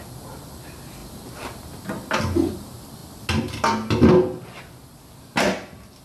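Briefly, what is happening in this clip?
Hands rubbing and smoothing a canvas landau top down onto a car roof, in repeated stretches of rubbing with scattered knocks between them.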